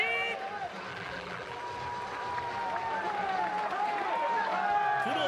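Cheering and shouting voices celebrating a three-run home run, with several long held shouts that slowly fall in pitch over a background of stadium noise.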